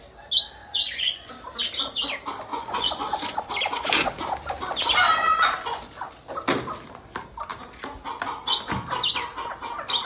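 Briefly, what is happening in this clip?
Domestic chickens just let out of a crate.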